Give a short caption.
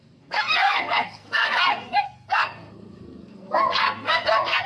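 Dogs barking and yapping in quick, high-pitched barks, in three bouts.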